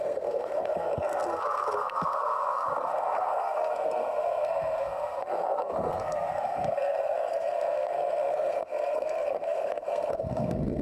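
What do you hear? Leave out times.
Muffled underwater sound heard through a submerged camera: water gurgling and sloshing over a steady mid-pitched drone.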